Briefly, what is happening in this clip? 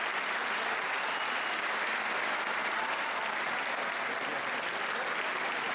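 Large audience applauding steadily after a performance.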